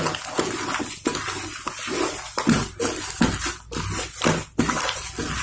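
Soft slime being squeezed and kneaded by hand in a glass bowl, giving irregular wet squelches and sharp sticky pops, the loudest about two and a half, three and four seconds in.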